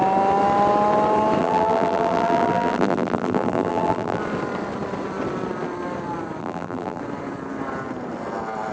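Onboard sound of a historic 100cc two-stroke kart engine at high revs, its pitch climbing steadily for about three and a half seconds under acceleration. The pitch drops as the throttle comes off, runs lower through the middle, then climbs again with a wavering note near the end as the kart accelerates out of a corner.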